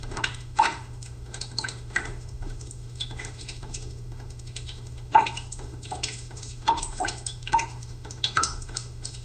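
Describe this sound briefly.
Water dripping slowly into a cooking pot in a sink.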